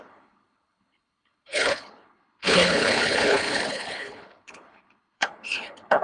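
Sewing machine running a short seam for about two seconds, starting a little before the middle and tailing off. Several shorter bursts of sound come before and after it.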